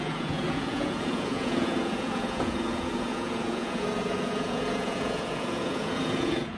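iRobot Roomba i7+ robot vacuum running: the steady hum and whir of its suction fan and brush rollers. About two-thirds of the way through, the sound suddenly drops quieter and duller.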